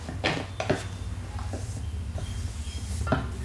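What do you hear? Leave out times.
Hands working over hair and scalp in an Indian head massage: rubbing and rustling with about six sharp clicks scattered through, over a steady low hum.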